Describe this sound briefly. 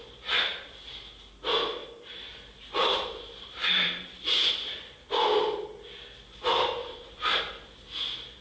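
A man's hard rhythmic breathing while doing kettlebell snatches.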